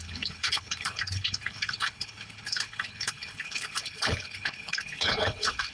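Egg frying in oil in a nonstick pan, the oil crackling and popping in irregular little ticks, with a couple of louder handling noises past the middle.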